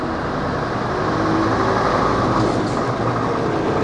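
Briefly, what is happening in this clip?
Scania S520's 520 hp V8 diesel engine running at low revs as the truck moves slowly, getting gradually louder as it comes closer.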